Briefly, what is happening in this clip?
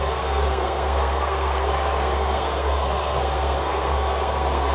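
Diesel engine of a KiHa 40-series railcar idling steadily while the train stands at the platform, a constant low rumble.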